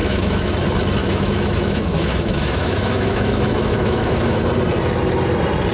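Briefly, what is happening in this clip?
A new Chevrolet engine in an M5 Stuart light tank's engine bay running at idle just after being started for the first time.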